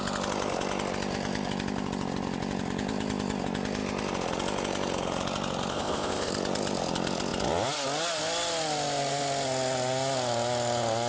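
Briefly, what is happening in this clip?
ZimAni 450 two-stroke gasoline chainsaw cutting into the trunk of a standing spruce during felling.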